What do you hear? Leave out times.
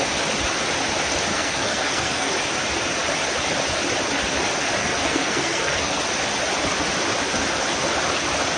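Heavy tropical rain falling steadily: an even, unbroken hiss of water.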